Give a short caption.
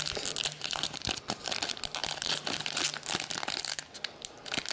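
Wrapper of a trading-card pack being crinkled and torn open by hand.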